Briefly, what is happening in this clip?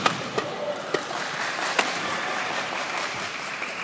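Badminton rally.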